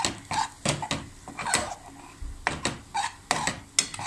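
Steel spoon scraping and clinking against a stainless steel pan while stirring ground walnuts frying in ghee, in quick strokes about three a second, with a short pause midway.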